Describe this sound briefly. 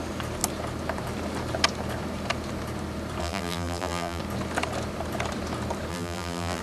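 Rain pattering during a thunderstorm.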